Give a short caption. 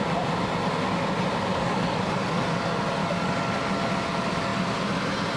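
Electric air blowers that keep the inflatables up, running steadily: a loud, even rushing noise with a low hum under it.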